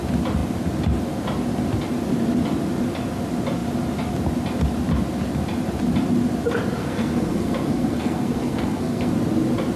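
Raindrops ticking and tapping on the window glass and sill, a few uneven taps a second, over a low steady hum.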